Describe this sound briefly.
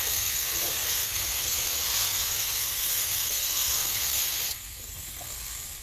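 Hot oil sizzling hard in a kadai as chopped onion stalks fry, a loud steady hiss that comes in stretches and stops abruptly. After it cuts off, only a low background remains, with a few light clicks of a ladle against the pan.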